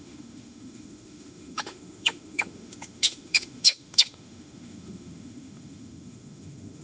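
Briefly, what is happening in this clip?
Loud, sharp clicks and snaps in irregular quick clusters, close by, over a steady high-pitched drone.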